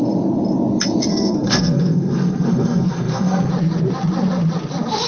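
Cold start of a 1986 Ford F-150 in sub-zero Fahrenheit cold: the starter cranks the cold engine until it catches, with a couple of sharp key clicks about a second in. The truck breathes through a Thrush glasspack muffler.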